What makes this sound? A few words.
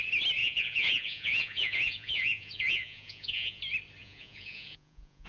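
bird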